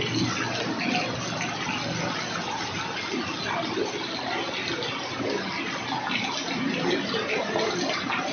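Steady rushing water noise of a rain-flooded street, with muddy floodwater flowing across the road.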